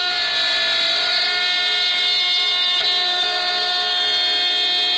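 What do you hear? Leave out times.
Water-cooled spindles of a four-axis rotary CNC engraving machine whining at several steady pitches while the router bits carve wood.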